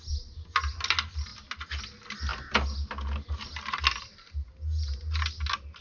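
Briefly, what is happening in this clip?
Irregular light plastic clicks and taps as a repaired tailgate boot lid handle is handled and offered up against the tailgate, over a low rumble that comes and goes.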